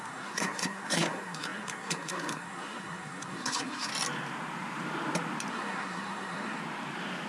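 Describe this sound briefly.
A motor vehicle passes.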